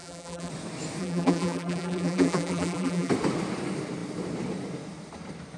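Hiroden (Hiroshima Electric Railway) articulated low-floor tram running past at speed. Its wheels rumble on the rails, with a few sharp knocks over rail joints. The sound swells to a peak a couple of seconds in, then fades as the tram moves away.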